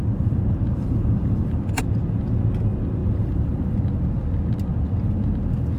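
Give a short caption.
Steady road and engine noise of a moving car, heard from inside the cabin as a continuous low rumble, with a few faint clicks scattered through it.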